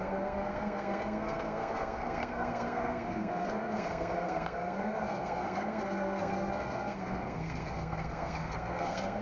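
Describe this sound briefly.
Rally car engine at high revs, heard from inside the cabin. The note climbs and drops repeatedly with gear changes and lifts.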